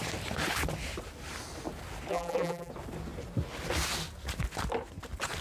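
Shuffling footsteps on dirt with the rustle and knocks of a backpack power sprayer being hoisted onto the back and its straps adjusted; the sprayer's engine is not running.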